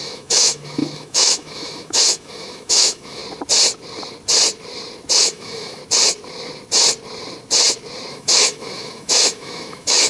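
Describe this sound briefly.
Breath of fire.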